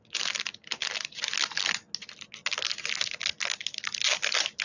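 A clear plastic packaging bag crinkling and rustling in the hands as it is being opened, in irregular bursts with brief pauses.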